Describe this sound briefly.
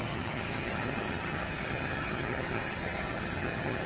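Thin potato strips deep-frying in a large wok of hot oil, the oil sizzling and bubbling steadily.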